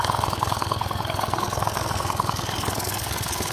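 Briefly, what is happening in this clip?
Honda Dio's 50 cc two-stroke engine running with the variator cover off, the belt spinning the pulleys. It runs steadily.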